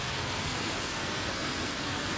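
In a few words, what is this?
waterfall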